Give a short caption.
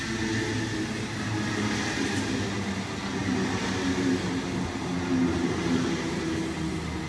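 Sydney Trains Waratah double-deck electric train running into the platform.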